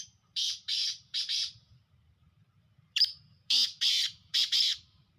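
Male black francolin (kala teetar) calling twice, each call a short note followed by four harsh, grating notes lasting about a second and a half.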